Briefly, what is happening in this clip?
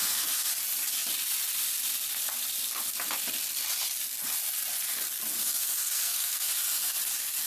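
Chicken thigh frying skin-side down in oil in a frying pan: a steady sizzle with faint taps of wooden chopsticks against the meat and pan.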